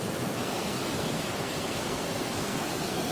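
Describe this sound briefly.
Water pouring over a low river weir: a continuous, even rushing.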